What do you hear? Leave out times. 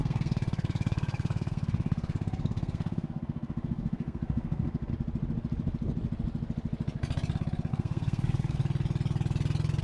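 Small boat engine running steadily.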